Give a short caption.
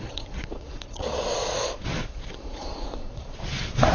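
Close-miked eating by hand: chewing and crunching of fried food, mixed with the wet squish of rice and curry being worked by the fingers, with a few louder crunchy moments.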